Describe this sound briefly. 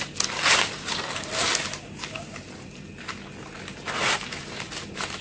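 Baking paper crinkling and rustling as it is unrolled and peeled off a rolled sponge cake, in irregular bursts.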